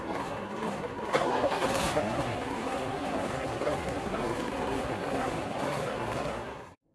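Bus engine running loudly, getting louder a little under one and a half seconds in, then cut off abruptly near the end.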